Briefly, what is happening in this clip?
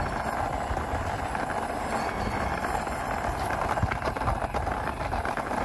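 Plastic wheels of a toy car rolling on rough concrete as it is pushed slowly by hand, a steady gritty rumble with small scattered clicks.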